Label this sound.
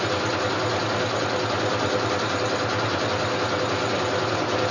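sewing machine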